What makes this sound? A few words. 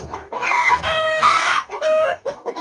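chicken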